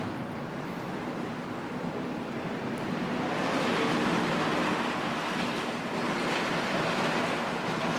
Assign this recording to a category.
Soundscapes > Urban